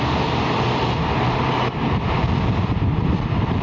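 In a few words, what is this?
train horn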